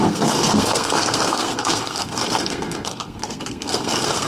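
Black foil blind bag being crinkled and torn open by hand: irregular crackling, loudest in the first second, with a sharp snap about two seconds in and quieter crinkling after.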